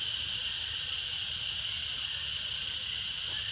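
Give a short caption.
Steady, high-pitched insect chorus droning without a break.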